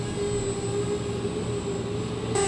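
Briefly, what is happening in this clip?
Custom 250-size racing quadcopter in flight, its brushless motors and propellers making a steady whine whose pitch wavers a little with the throttle.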